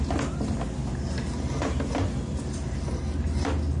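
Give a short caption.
Sewer inspection camera's push cable being pulled back out of a drain line: irregular clicks and knocks over a steady low hum.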